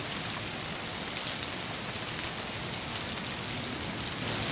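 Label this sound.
rain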